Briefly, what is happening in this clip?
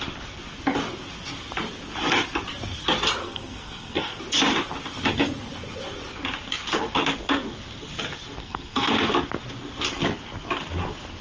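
Scattered sharp plastic clicks and knocks as filter cartridges and tubing are handled and pressed into the clips of a water purifier's plastic frame.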